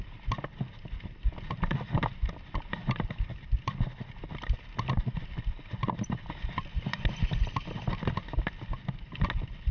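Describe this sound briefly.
Mountain bike rattling and clattering over rough dirt singletrack, picked up by a camera strapped to the rider: a dense, irregular run of knocks from tyres, chain and frame over a steady low rumble.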